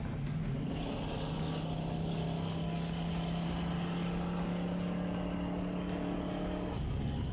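Pontiac GTO Judge's V8 engine heard from inside the cabin, pulling at steady revs on a track, then dropping in pitch about seven seconds in.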